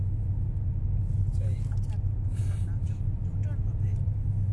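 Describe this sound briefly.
Steady low rumble of road and engine noise heard inside a car's cabin while it drives along a highway.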